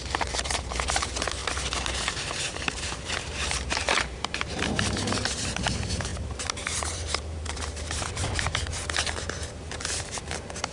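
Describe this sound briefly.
A sheet of paper being folded by hand, faint: scattered crinkles and short sharp creasing clicks, over a low steady hum.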